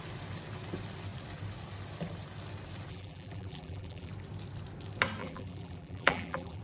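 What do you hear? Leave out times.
Beef and broccoli stir-fry sizzling softly in a nonstick wok.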